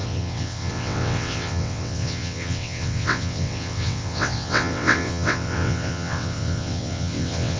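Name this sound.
duck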